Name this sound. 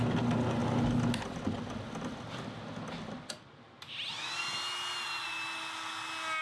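drill press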